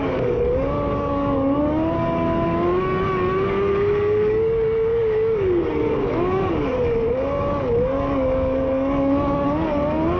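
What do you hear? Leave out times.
A 600cc micro sprint car's motorcycle engine at racing speed, heard onboard.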